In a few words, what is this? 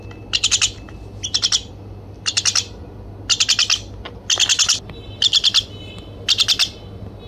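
myna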